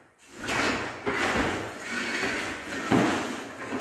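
Scraping and knocking as heavy objects are shoved and handled on a floor, with one sharper knock a little past the middle.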